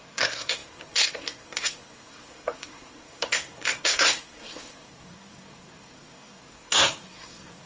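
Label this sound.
air rifle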